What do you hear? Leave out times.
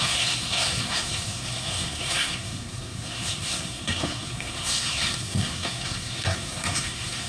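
Onion, ginger-garlic paste and shredded chicken sizzling in oil in a nonstick frying pan, with a spoon stirring and scraping against the pan.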